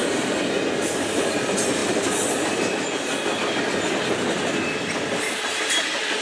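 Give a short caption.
Freight train cars rolling past at track side: steady rumble of steel wheels on rail with clickety-clack over the joints and brief high squeals now and then.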